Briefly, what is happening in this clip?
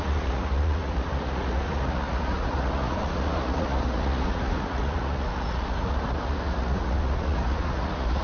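Steady road traffic: cars passing on a busy city boulevard, a continuous even rumble and hiss with no single vehicle standing out.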